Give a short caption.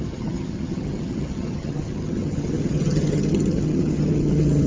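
A car engine running as the vehicle creeps along, heard from inside the cab.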